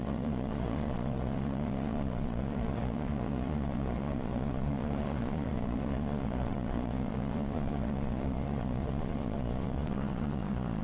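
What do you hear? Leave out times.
Vehicle engine and road noise heard from inside the cabin while driving at a steady speed, the engine note shifting a little now and then.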